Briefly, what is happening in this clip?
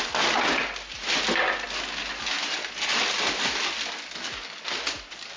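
Clear plastic bag crinkling and rustling in uneven stretches as it is pulled off a car tail light assembly.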